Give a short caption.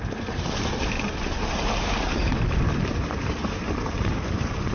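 Wind rushing over the microphone while a mountain bike is ridden, with trail noise from the bike and a few sharp clicks and rattles.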